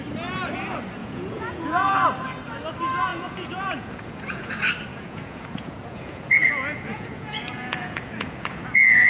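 Rugby league referee's whistle, blown short about six and a half seconds in and then long and loud near the end to stop play after a tackle. Players and spectators shout over the field.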